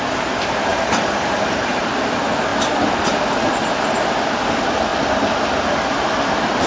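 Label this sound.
tram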